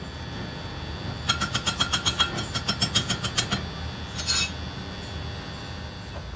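Hand hammer striking a large steel tube: a quick run of ringing metal strikes, about seven a second, lasting about two seconds, then one more short clink, over a steady low workshop hum.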